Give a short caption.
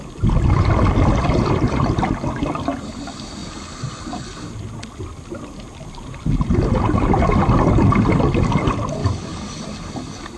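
Scuba diver breathing through a regulator underwater: a short hiss on each inhale.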